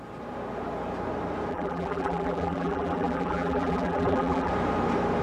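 Electric streetcar running: a steady rumble with a few faint steady whining tones, swelling in over the first couple of seconds.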